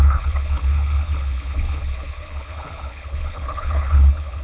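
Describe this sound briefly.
Wind gusting against the microphone in a low, uneven rumble, over the rush and splash of water along the hull of a J/80 sailboat moving under sail.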